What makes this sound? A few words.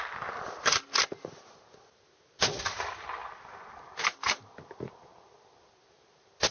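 rifle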